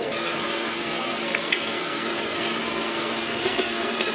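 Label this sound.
machine hum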